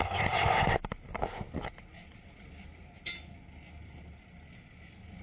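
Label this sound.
boat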